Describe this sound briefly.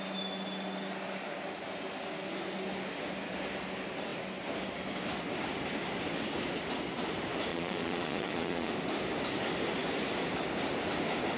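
R62 subway train running on elevated track.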